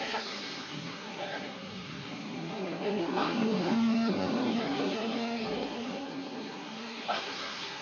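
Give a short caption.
A passing motor vehicle on the street.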